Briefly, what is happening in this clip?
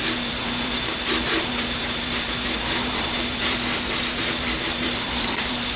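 Graphite pencil scratching faintly on paper in quick clusters of short strokes, drawing light spiky zigzag lines.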